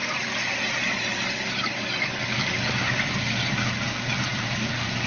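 Toilet tank filling through a newly installed float-cup fill valve: a steady rush and hiss of water running into the tank, with a low hum underneath.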